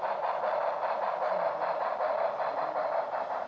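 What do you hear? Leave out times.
Model train of a Santa Fe 3460 streamlined steam locomotive and passenger cars running past.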